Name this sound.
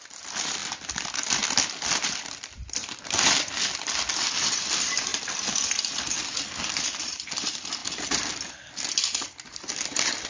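plastic bag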